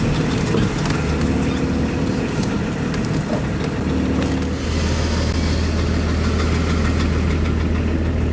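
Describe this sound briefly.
A car engine runs at a steady low hum, heard from inside the cabin.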